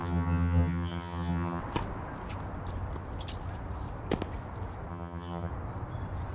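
A few sharp knocks of tennis balls being hit and bouncing on the hard courts, the loudest about four seconds in, over a low rumble that is strongest in the first second.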